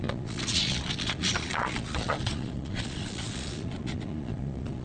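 A page of a picture book being turned by hand: paper rustling and sliding for about three seconds, with a couple of soft taps partway through, over a faint steady hum.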